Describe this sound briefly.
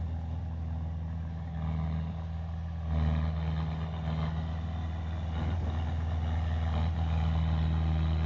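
Small crawler bulldozer's diesel engine running steadily under load as the blade pushes soil, with a few short louder surges.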